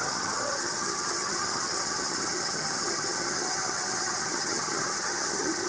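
Running noise of the Hartsfield–Jackson Plane Train, a rubber-tyred automated people mover, heard from inside the car as it travels through its tunnel: a steady rush with a strong high hiss over it.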